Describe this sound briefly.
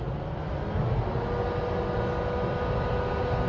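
Heavy diesel farm machinery running in a corn field: the tractor pulling a loaded silage wagon, together with a forage harvester.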